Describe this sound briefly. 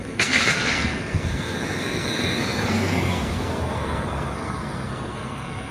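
A vehicle passing by.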